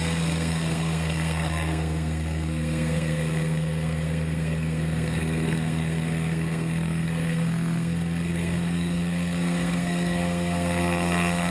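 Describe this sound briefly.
Piston engine and propeller of a small RV aerobatic airplane running steadily, heard inside the cockpit.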